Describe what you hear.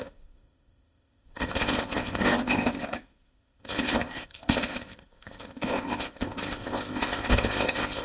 Sound effects > Objects / House appliances
Rummaging and handling kitchen utensils in a kitchen draw.